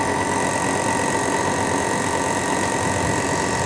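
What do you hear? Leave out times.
Air compressor running steadily, feeding a spray gun that hisses as it sprays clear lacquer onto wood.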